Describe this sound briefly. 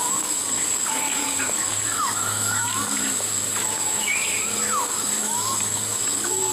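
Tropical forest chorus: a steady high-pitched insect drone under many short bird whistles and down-slurred calls.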